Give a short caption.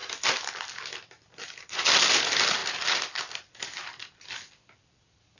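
Clear plastic packaging sheet crinkling as hands smooth it and fold it around a bundle of clothes, in irregular bursts with pauses between.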